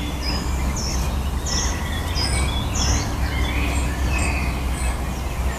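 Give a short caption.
Several songbirds singing and calling in woodland, many short chirps and whistles overlapping, picked up by a trail camera's microphone over a low steady hum.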